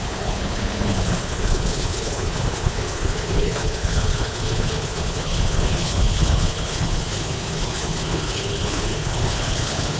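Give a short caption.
Several petrol brush cutters mowing grass, a continuous engine drone with a few overlapping pitches that swells slightly now and then.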